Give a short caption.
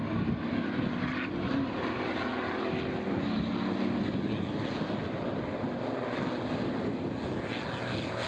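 Racing trucks' diesel engines running hard as a pack of trucks races past, a continuous loud engine drone with a deep note that shifts in pitch several times.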